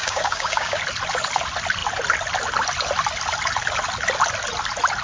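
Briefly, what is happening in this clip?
Creek water babbling and trickling steadily.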